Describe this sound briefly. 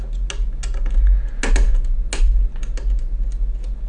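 Small screws being removed from the back of a graphics card with a precision screwdriver and set down on a wooden desk: irregular light clicks and ticks over a steady low hum.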